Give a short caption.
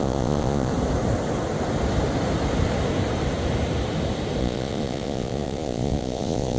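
Steady wind buffeting the microphone over the wash of ocean surf.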